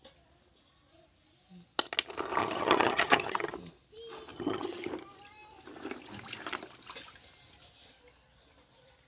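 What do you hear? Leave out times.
Water sloshing and splashing in a plastic basin as a hand washes a mass of giant African land snails, in two bursts.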